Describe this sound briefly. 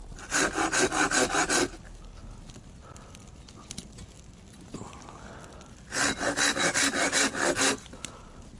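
Hand saw cutting into a wooden log in three bouts of quick back-and-forth strokes, with short pauses between them.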